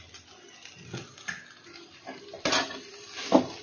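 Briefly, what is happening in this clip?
A metal spatula scraping and clattering in a steel kadhai as noodles and vegetables are stirred and tossed.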